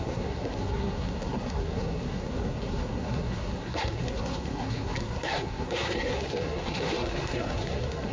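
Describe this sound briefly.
Low steady rumble of wind on the microphone, with a few faint clicks and knocks of fishing tackle being handled in a kayak.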